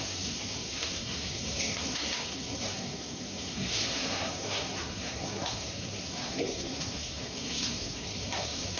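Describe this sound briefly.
Dosa batter sizzling on a flat steel griddle while a steel spatula scrapes and taps against the griddle and a steel tray, scooping potato masala.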